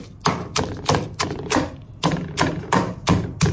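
Stone pestle pounding red chillies and garlic in a granite mortar (Thai krok): about a dozen sharp strikes at roughly three a second, coarsely crushing them.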